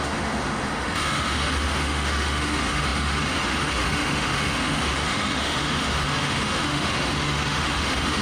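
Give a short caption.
Cartridge-style rotary tattoo pen running with a steady motor hum while it packs red ink into the skin.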